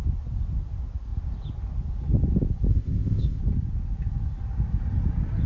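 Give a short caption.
Wind buffeting an outdoor microphone in gusts.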